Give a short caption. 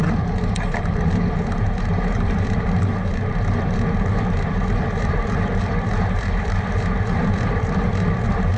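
Steady wind rush over a bike-mounted camera's microphone while racing a road bike at speed, with road noise underneath.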